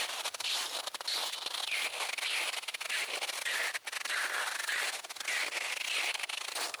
neoscenes: ice walk, Suomenlinna
a warming early spring sunshine, finally looking a bit red-shifted (still much of the winter blue-shift left, however), night air still very cold, far below zero -- footsteps leave this sonic trace.
Helsinki, Finland, 16 April, 14:44